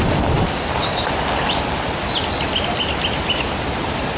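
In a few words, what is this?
wind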